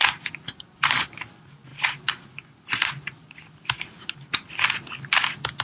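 Stickerless plastic 3x3 Rubik's cube being turned by hand through a move sequence, its layers snapping round with sharp, unevenly spaced plastic clicks, one or two a second.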